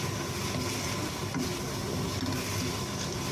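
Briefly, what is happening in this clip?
Diced potatoes and tomatoes sizzling in oil in a frying pan over high heat, a steady frying hiss, with a few sharp clicks as the mixture is stirred.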